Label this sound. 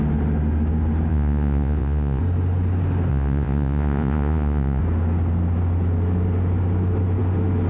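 car interior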